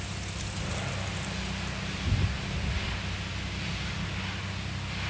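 Wind blowing across the microphone with a low rumble that gusts strongest about two seconds in, over a steady hiss of wind in the leaves.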